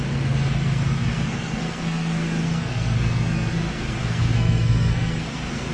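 A steady low mechanical hum over a faint hiss, its pitch wavering slightly every second or two.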